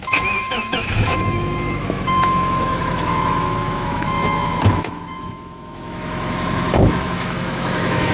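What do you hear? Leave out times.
2005 Subaru Legacy GT's turbocharged flat-four engine starting and running at idle through its stock exhaust.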